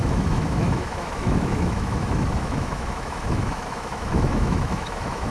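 Low rumbling wind noise buffeting the microphone, swelling and easing in irregular gusts.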